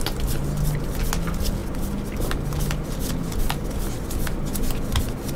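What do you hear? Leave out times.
Stack of glossy chrome refractor baseball cards being flipped through by hand, one card at a time: faint, irregular light clicks and slides of card against card.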